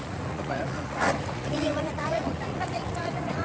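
Motorboat engine running with a steady low hum, with wind buffeting the microphone and water washing around the inflatable banana boat. One brief knock or splash comes about a second in.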